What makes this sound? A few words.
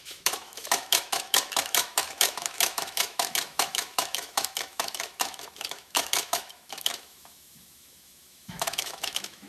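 clicking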